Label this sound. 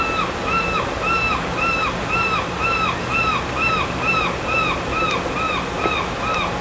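bird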